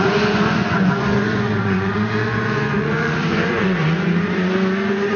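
Škoda 100-series saloon accelerating hard from a sprint start, its engine revving high with a sharp drop in pitch about three and a half seconds in at an upshift, then pulling again as it passes close by.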